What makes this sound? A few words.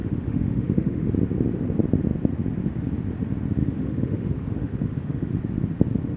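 rocket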